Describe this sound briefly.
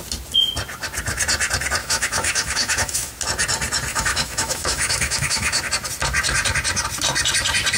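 A coin scraping the latex coating off a paper lottery scratch-off ticket.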